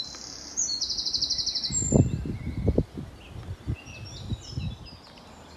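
A songbird singing a rapid trill of high repeated notes in the first two seconds, with fainter chirps after. Short low rumbles of wind buffeting the microphone come between about two and five seconds in.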